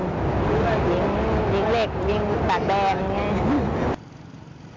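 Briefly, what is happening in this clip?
A woman talking over steady street traffic noise.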